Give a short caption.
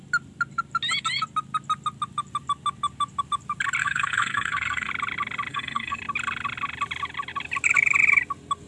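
Animal calls, mostly birds.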